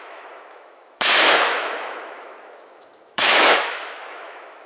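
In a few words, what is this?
revolver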